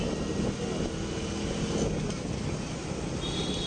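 Small commuter motorcycle running at a steady cruise of about 40 km/h, engine hum mixed with wind and road noise on the bike-mounted microphone. A brief high-pitched tone sounds about three and a half seconds in.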